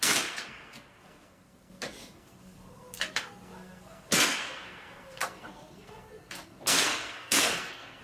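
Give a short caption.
Rifle shots from several shooters on a firing line, fired at uneven intervals: six loud reports, with several fainter cracks between them.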